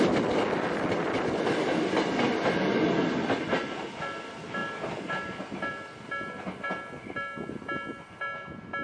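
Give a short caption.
Hakone Tozan Railway 2000-series electric train rolling past a level crossing.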